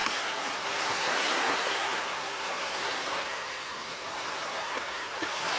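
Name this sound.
ocean waves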